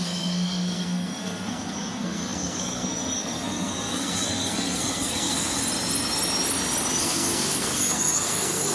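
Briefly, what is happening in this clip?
Aircraft turbine engine winding up.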